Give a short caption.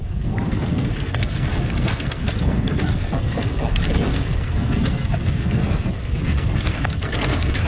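Wind buffeting the microphone of a camera mounted on a mountain bike in motion, a steady low rumble, with frequent clicks and rattles from the bike over a rough trail.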